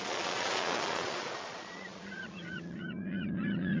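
Soft wash of waves that fades out about three seconds in, while a flock of birds starts calling in many short chirping glides over a low steady hum.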